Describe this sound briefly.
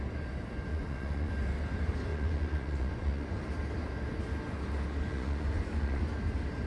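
Long freight train of container flat wagons and tank wagons rolling past at steady speed: a continuous rolling rumble with a thin steady high whine running through it and a few short clanks.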